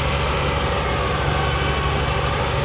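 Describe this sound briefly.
Massey Ferguson 240's three-cylinder diesel engine running steadily while hauling a heavily loaded sugarcane trolley, its pitch rising and falling slightly a few times.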